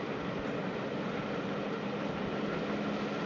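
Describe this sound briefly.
Railway passenger coaches running along the line, heard from an open carriage window: a steady rumble of wheels on rail with rushing air.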